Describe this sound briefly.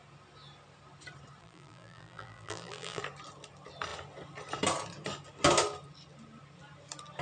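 Whole fish being turned and rubbed in rice by hand inside a metal pot: scraping and rustling with several knocks against the pot.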